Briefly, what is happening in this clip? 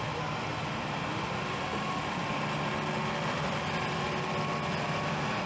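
Case IH Magnum 220 tractor's 6.7-litre six-cylinder turbo diesel engine running.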